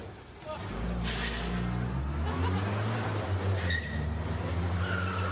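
A vehicle engine starts up about half a second in and keeps running with small shifts in pitch.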